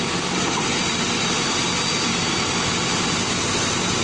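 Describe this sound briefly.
JCB backhoe loader's diesel engine running steadily as the backhoe arm digs, with a few faint knocks from the bucket working the earth.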